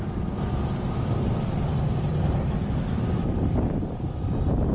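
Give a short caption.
Race car engine idling steadily, with wind buffeting the microphone.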